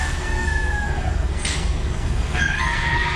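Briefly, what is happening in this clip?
Roosters crowing.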